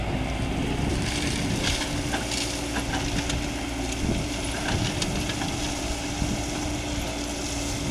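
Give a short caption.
Diesel engine of a JCB tracked excavator running steadily under load.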